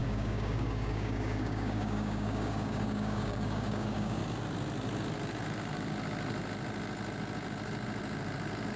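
Yanmar 4TNE84 diesel engine of a 25 kVA generator set running steadily, a continuous low, even drone. The sound drops a little about halfway through.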